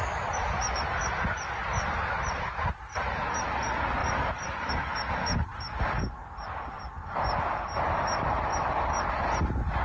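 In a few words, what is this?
bird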